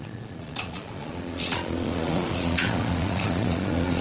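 A hand-worked steel slide bolt on a sliding gate frame giving a few sharp metal clicks, over a steady low hum.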